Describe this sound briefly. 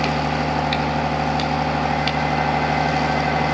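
Engine of a mobile boat hoist running with a steady hum while it lowers a yacht into the water in its slings.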